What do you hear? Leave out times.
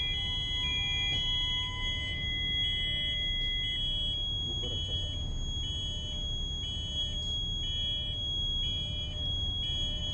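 Engine control room alarm buzzers sounding as main-engine control is forced over from the bridge. One steady high tone holds.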